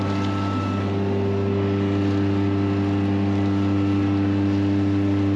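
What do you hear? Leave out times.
Ram Vac HX12 hydro-excavation truck's vacuum system and engine running, a steady loud hum.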